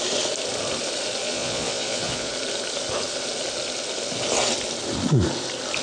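Seasoned potatoes frying in oil in a cast iron pot, a steady sizzle. About five seconds in, a short hum of a voice, falling in pitch, rises over it.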